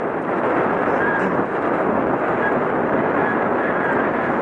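Steady rushing noise of wind on the microphone and a bicycle rolling fast over packed snow while dogs pull it, with a few faint short squeaks.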